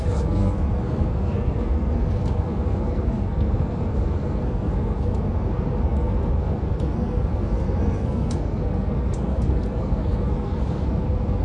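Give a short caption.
Interior of a moving passenger train: a steady low rumble of wheels and running gear on the rails, with a constant faint hum and scattered light clicks and rattles.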